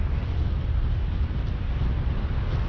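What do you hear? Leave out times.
A car driving, with a steady low engine and road rumble.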